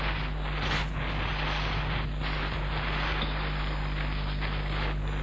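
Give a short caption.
Steady hiss with irregular scraping over a low hum.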